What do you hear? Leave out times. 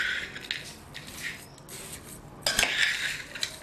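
A steel spoon stirring grated carrot, sugar and khoya in a pressure cooker pot, scraping through the sugar.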